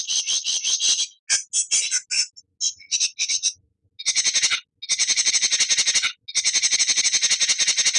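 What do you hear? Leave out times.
Songbird's rapid chattering call, a fast rattling run of short, high, repeated notes.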